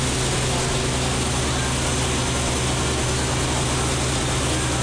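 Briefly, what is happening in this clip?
Motorboat engine running steadily at a constant speed, with a steady rush of water and wind.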